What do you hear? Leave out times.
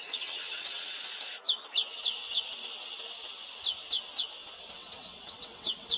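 A chorus of small birds chirping.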